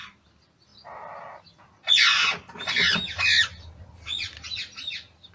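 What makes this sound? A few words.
parakeet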